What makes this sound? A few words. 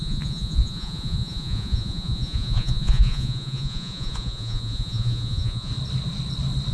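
cricket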